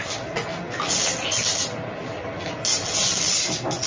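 Chocolate wrappers being handled and unwrapped, crinkling in irregular rustling bursts with a few sharp crackles.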